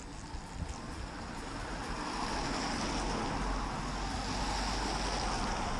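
Wind rushing over the microphone and tyres hissing on a wet road while riding, with a car passing close by. The noise builds to its loudest around four and a half to five and a half seconds in.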